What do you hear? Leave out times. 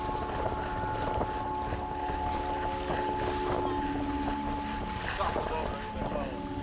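Wind on the microphone and water rushing past the hull of a small electric boat under way, with a steady hum of several held tones that come and go.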